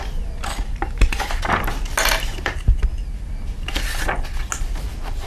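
Soft, scattered clicks and light clinks of small metal toy parts being handled and fitted together, with a faint rustle of paper.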